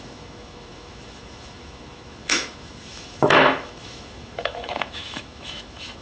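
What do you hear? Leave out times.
Small objects handled on a tabletop: a few sharp knocks.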